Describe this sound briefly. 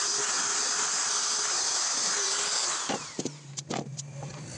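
Corded electric drill running at full speed, boring through a thin board, with a steady motor whine.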